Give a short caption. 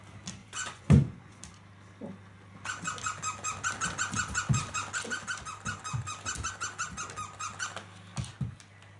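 A labradoodle chewing a plush squeaky toy.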